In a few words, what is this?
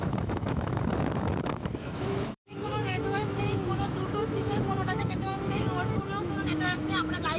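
car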